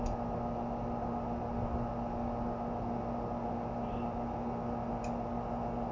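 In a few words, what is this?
machine hum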